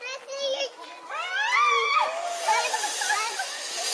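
A high voice cries out, rising in pitch, as the rider sets off. From about two seconds in, a steady hiss follows: the zip-line trolley running along its steel cable.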